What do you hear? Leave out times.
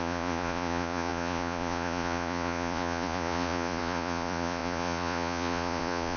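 LDE2100 (CFR class 60) diesel-electric locomotive's Sulzer 12-cylinder diesel engine being shut down.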